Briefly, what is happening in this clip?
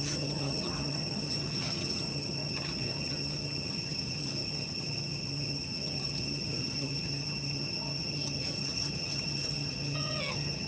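Insects buzzing steadily at two high pitches, over a low background rumble.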